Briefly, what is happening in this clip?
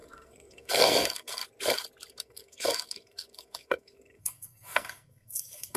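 Pink satin bag lining and a leather bag body being handled and rustled, in short irregular crinkly bursts.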